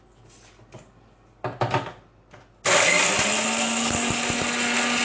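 Electric mixer-grinder dry-grinding a jar of roasted whole spices (cinnamon, cloves, cardamom, black pepper, cumin, bay leaves, dried red chillies) into masala powder. A few quiet clicks come first as the jar is set on the base. About three seconds in, the motor starts with a loud, steady whir, which cuts off abruptly at the end.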